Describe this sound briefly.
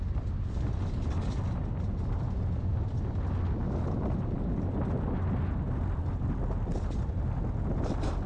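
Steady wind rumble on the microphone and road noise from a bicycle riding at speed.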